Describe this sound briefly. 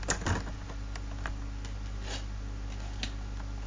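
Computer mouse and keyboard clicks.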